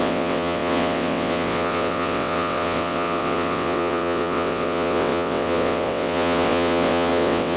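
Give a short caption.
Rental go-kart's engine running hard under the driver while lapping, its pitch rising and falling with the throttle through the corners.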